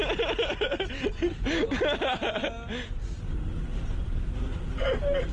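A small child's high voice chattering and giggling over the steady low rumble of a train carriage.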